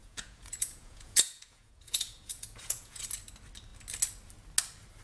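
Sharp metallic clicks and snaps, about a dozen at uneven intervals, as locking pliers grip and work at the thin steel cover of a ball bearing. Two are loudest: one about one and a half seconds in and one near the end.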